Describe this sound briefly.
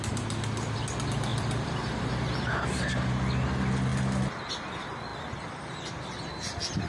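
Pigeon wings flapping, heard as quick runs of clicks and claps.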